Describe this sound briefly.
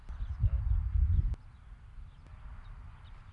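Wind buffeting an outdoor microphone.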